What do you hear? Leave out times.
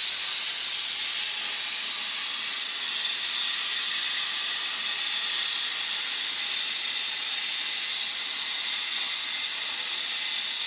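Plasma cutting torch on a portable CNC cutting machine cutting steel plate.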